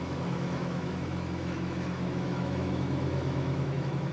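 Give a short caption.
Race car engines running with a steady low drone.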